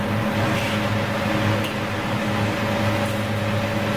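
Steady, loud hum and whine of a commercial wok range, with its burners and fan running, and a few faint scrapes of a metal spatula in the wok as fried rice is stirred.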